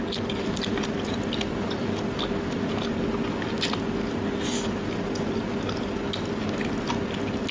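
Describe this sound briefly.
Close-up eating sounds: biting into and chewing tiger prawn and rice, with sharp wet mouth clicks and smacks, over a steady low hum.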